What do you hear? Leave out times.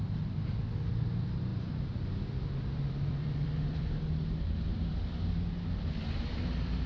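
City street traffic: a steady hum of car engines and tyres on the road.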